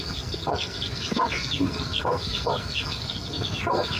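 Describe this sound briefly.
A brood of young chicks peeping without pause in quick, high, falling chirps, while a mother hen clucks in short low notes among them.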